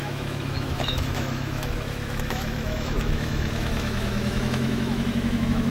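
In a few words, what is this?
vehicle engine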